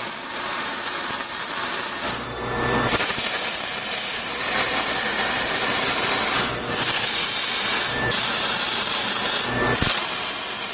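Electric arc welding on steel: a steady sizzle of the arc laying weld beads, stopping briefly about five times as the arc breaks and is struck again.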